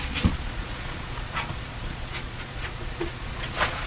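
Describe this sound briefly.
Paintbrush scrubbing acrylic paint onto a painting, heard as faint, irregular scratchy strokes, a few of them louder in the later part.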